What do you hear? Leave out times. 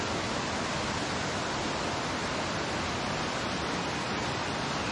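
Fast-flowing river water rushing steadily, an even, unbroken wash of noise.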